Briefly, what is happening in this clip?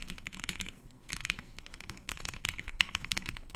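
FBTKL mechanical keyboard on a hotswap PCB with a flexible plate, top-mounted without gummy O-rings, being typed on in a fast run of key clacks.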